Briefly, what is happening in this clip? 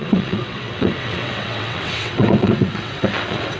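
Rubber buffer seal being pushed and worked by hand into its hole in a washing machine's plastic tub: irregular knocks and clicks of the rubber and plastic.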